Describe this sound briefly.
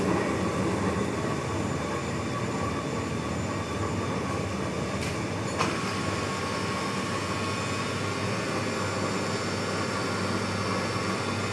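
Rubber-processing machinery, a two-roll rubber mill and a kneader, running with a steady mechanical drone and hum.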